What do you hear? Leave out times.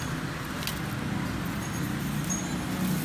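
Steady roadside traffic noise.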